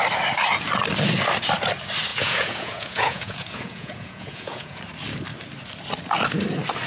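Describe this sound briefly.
American Bully dogs and puppies play-fighting, with irregular bursts of dog growls and yips mixed with scuffling.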